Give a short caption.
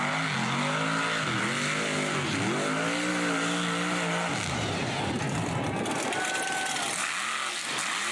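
Mega truck engines revving hard, their pitch climbing and dropping again and again as the trucks race through the course, over a steady hiss.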